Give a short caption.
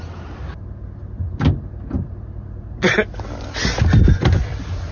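Knocks and thumps on a car's closed side window and door, heard from inside the car.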